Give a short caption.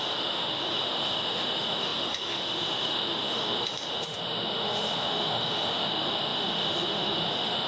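Vacuum brake bleeder hissing steadily while it draws old brake fluid out of a rear drum-brake wheel cylinder through the opened bleeder screw.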